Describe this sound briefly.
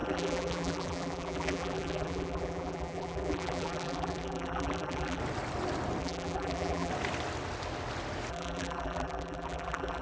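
Large ro-ro container ship going past.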